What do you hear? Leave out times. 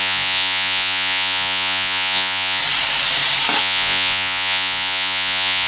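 Yardlong beans and sliced potatoes sizzling steadily as they fry in mustard oil in a black karahi. A spatula stirs them, with a few faint knocks and scrapes against the pan.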